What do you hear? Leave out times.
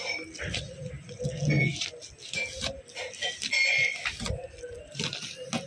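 Hands handling a plastic sheet and leaf strips while rolling rice, with irregular crinkling, rustling and soft taps, and a few short high squeaks.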